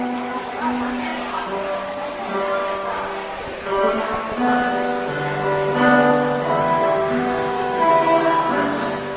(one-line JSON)
{"title": "Taipei, Near ZhongShan Station, Subway guitarist", "date": "2009-07-11 09:04:00", "latitude": "25.05", "longitude": "121.52", "altitude": "11", "timezone": "Asia/Taipei"}